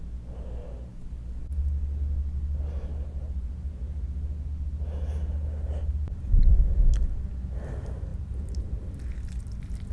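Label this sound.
breathing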